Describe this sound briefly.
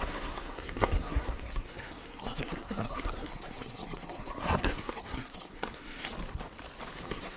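Mountain bike ridden fast down a narrow dirt and rock singletrack: a steady rush of wind and tyre noise, broken by frequent knocks and rattles as the bike hits bumps.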